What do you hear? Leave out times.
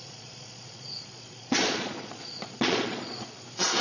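Winda Cadmium Horse 16-shot firework cake firing in sequence.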